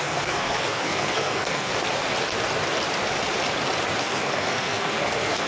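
A steady, even hiss of background noise with a few faint ticks, the clearest about two seconds in.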